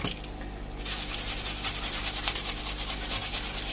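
Small brush scrubbing across a laptop motherboard in rapid back-and-forth strokes, starting about half a second in after a couple of light knocks as the board is set down on a foam mat.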